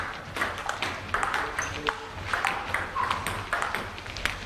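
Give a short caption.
Table tennis balls clicking sharply against bats and the table in quick, irregular succession during doubles play.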